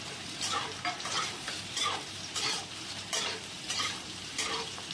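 Metal spatula scraping and turning boiled potato and fried pointed gourd (parwal) pieces in a kadhai of hot mustard oil, with regular strokes roughly every two-thirds of a second over a steady sizzle of frying.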